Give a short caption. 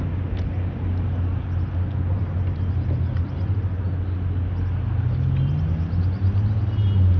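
A boat motor runs steadily with a low rumble.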